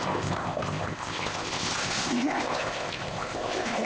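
Shallow river water splashing and sloshing around elephants and people wading in it, with scattered short splashes over a steady running-water hiss.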